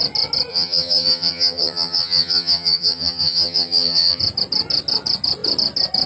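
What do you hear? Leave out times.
Cricket chirping steadily.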